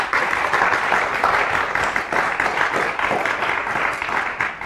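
Applause, a dense patter of clapping hands that dies away near the end.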